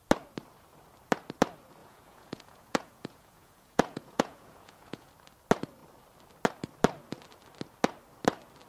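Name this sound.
fireworks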